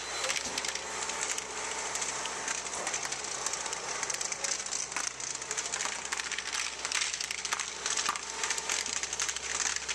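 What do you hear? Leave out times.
A fully involved house fire crackling and popping densely and steadily.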